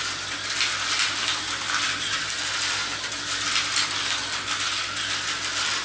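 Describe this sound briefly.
Tyco HO slot cars lapping a plastic track: a steady high whirring and rattling made of many small rapid clicks, with a faint low hum underneath.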